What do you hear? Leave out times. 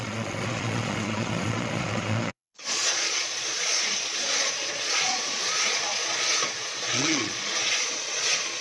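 Mustard paste frying in hot oil in an aluminium kadhai, a steady sizzle over a low hum, stirred with a steel spatula.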